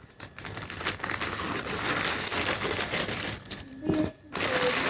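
Plastic courier mailer bag crinkling and rustling as it is cut and pulled open, with a louder rustle near the end.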